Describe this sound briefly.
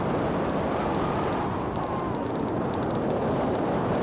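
Rushing wind noise on the microphone of a camera mounted on a hang glider in flight, steady and heavy.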